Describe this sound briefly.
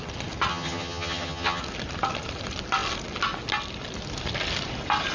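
Metal spatula scraping and clacking against a steel saj pan while stirring food frying with a sizzle over a wood fire.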